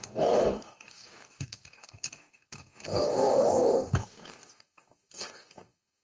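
A person making growling noises with the mouth for a toy animal fight: three rough bursts, two short ones at the start and a longer one of about a second near three and a half seconds in. Light clicks of plastic animal figurines knocking together come in between.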